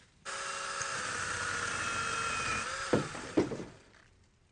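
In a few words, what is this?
chainsaw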